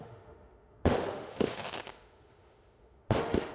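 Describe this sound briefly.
New Pirotecnica 2000 "Lily Magnolia" 16-shot 20 mm firework cake firing.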